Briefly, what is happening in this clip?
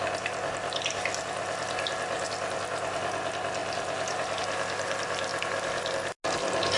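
Breadcrumb-coated chicken drumsticks deep-frying in hot oil in a kadai: a steady sizzle and bubbling with many small crackles.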